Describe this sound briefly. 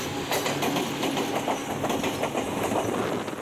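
Ohmi Railway two-car electric train passing, wheels clattering rhythmically over the rail joints with a steady motor hum.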